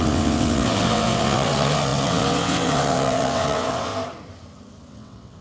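Drag-race car engine at full throttle, accelerating hard down the strip, its pitch climbing and dropping back with each gear shift. It starts abruptly and its level falls off sharply about four seconds in.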